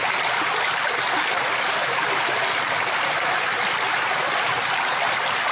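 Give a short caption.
A shallow stream running over rocks.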